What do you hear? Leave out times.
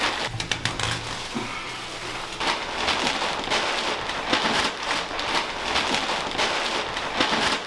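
Clear plastic sheeting crinkling and rustling as it is handled, a dense run of crackles.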